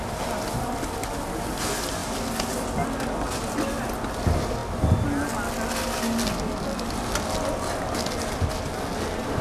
Nova Gorica, Slovenija, Kulandija - Hvala, Nasvidenje, Dober Dan